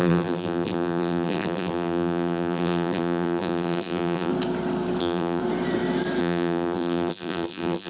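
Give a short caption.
Scotch tape being pulled off, torn and wrapped around two AA batteries held together: scattered short rips and rustles.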